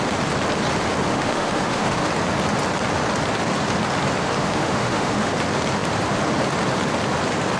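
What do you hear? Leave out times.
Steady rain falling: a dense, even hiss dotted with fine drop ticks.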